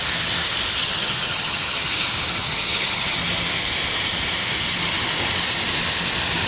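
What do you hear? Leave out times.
SY-class 2-8-2 steam locomotive working a train of coal hoppers as it approaches and passes close by.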